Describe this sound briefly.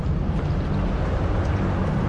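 Road traffic.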